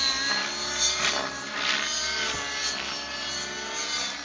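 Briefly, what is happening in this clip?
Velocity 50 radio-controlled helicopter with a YS 56 glow-fuel engine in flight: the engine and rotor whine rise and fall in pitch over and over as it manoeuvres.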